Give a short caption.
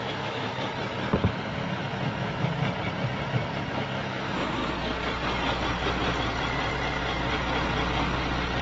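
BMW K1200GT's inline-four engine idling faintly under a steady hiss.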